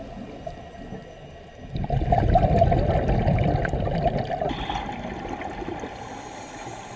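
Muffled underwater bubbling and rumbling from a scuba diver's regulator exhaust, heard through a camera housing: a surge of exhaled bubbles begins about one and a half seconds in and fades away over the next few seconds.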